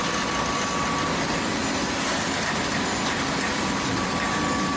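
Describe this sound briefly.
Automatic horizontal hydraulic baler running: a steady mechanical hum of its hydraulic power unit, with faint held whining tones that come and go.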